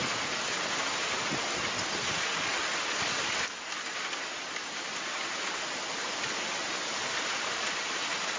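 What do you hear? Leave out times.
Heavy rain falling steadily during a thunderstorm.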